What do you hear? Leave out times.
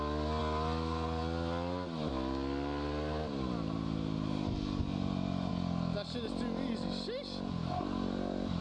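2010 Yamaha WR250R's 250 cc single-cylinder four-stroke engine under way, revving up and down as the rider works the throttle and gears.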